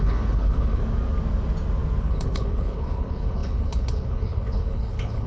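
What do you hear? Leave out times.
Computer mouse clicks.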